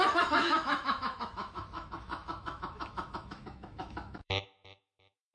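A husky's laugh-like vocalization: a long run of rapid, even pulses, about eight or nine a second, loud at first and falling in pitch as it fades over about four seconds. A few short separate sounds follow, then quiet.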